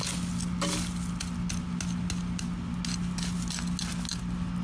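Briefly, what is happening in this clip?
Soil and dead leaves being scraped and turned with a digging tool: irregular scraping and crunching strokes.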